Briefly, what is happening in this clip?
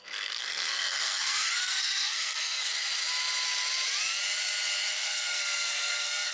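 Electric drill spinning a Fisher & Paykel washing-machine motor that is being run as a generator.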